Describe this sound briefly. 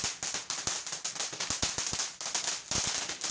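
Ground fountain firework throwing sparks, with a dense, rapid crackle of small pops.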